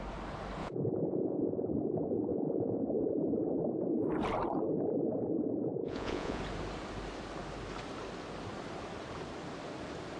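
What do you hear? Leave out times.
Shallow, fast river running over a stony bed, a steady rush of water.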